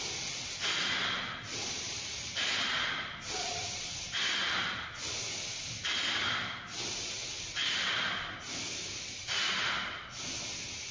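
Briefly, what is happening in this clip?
A man doing rhythmic active breathing.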